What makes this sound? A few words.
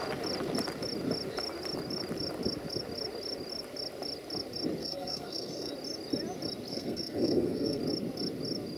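crossing bell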